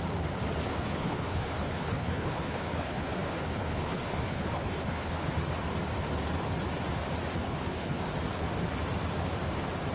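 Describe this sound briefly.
Fast muddy floodwater rushing and churning through an eroded gully: a steady, unbroken rush of water.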